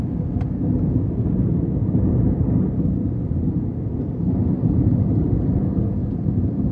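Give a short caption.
Jet airliner cabin noise at a window seat during descent: a loud, steady low rumble of engines and airflow with a faint constant hum.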